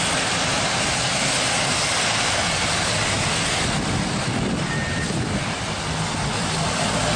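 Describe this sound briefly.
Fire engines driving through heavy rain and standing water: a steady hiss of rain and tyre spray over the low drone of diesel engines.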